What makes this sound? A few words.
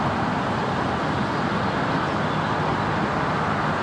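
tennis ball hit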